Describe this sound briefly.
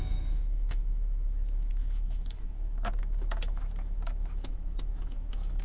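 Chevy Express van engine idling with a steady low rumble just after being started with the key.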